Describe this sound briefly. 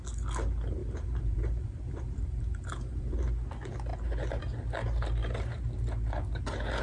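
Close-up chewing and crunching of crisp hand-breaded fried chicken.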